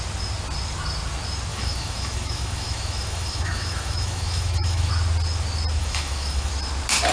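A cricket chirping in a steady, evenly spaced high-pitched rhythm over a low hum. Near the end comes one short, sharp knock.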